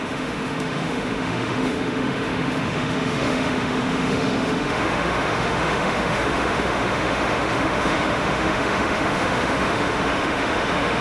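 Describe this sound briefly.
Heavy tow truck's diesel engine running steadily at idle.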